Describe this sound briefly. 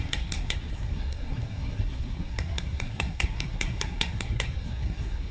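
Light, rapid taps of a small riveting hammer's cross peen on a copper tube rivet resting on a steel bench block, flaring and texturing the rivet head.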